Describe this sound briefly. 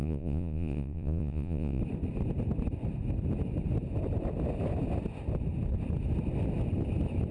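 Wind buffeting the microphone of a camera riding on a moving bicycle.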